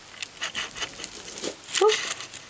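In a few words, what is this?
handling noise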